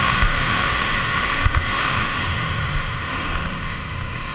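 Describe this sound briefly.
Dirt bike engine revving up and down as the rider works the throttle through the turns and straights, heard from the onboard camera.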